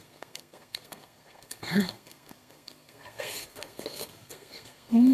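Close-miked mouth sounds of someone eating fried noodles and rice by hand: scattered wet clicks and chewing. Near the end comes a short, loud vocal sound that falls in pitch.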